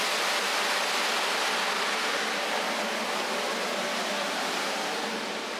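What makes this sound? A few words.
fan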